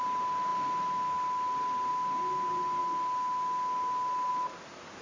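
Aurical HIT hearing aid test box's loudspeaker playing a steady pure tone to calibrate the reference microphone. The tone cuts off suddenly under a second before the end, as the calibration completes.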